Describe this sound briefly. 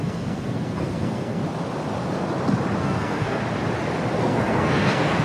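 Sea surf breaking on a beach.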